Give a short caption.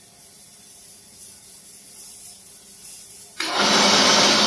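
Bent steel wire pieces handled in a stack on a concrete floor.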